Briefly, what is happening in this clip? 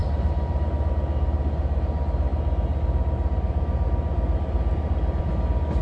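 Hitachi Azuma passenger train pulling slowly into a platform: a steady low rumble and running hum with several steady tones, growing a little louder as the train draws alongside.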